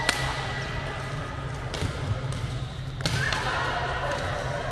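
Badminton rackets striking a shuttlecock in a rally: three sharp hits, a second or more apart, with players' footwork on the court floor between them.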